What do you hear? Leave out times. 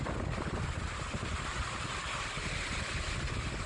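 Wind buffeting the microphone over a steady, fluctuating rush of noise.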